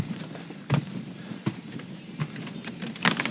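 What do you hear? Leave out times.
Irregular light knocks, thumps and clicks from footsteps and handling noise as a person moves about in a small room, with a few sharper clicks scattered through.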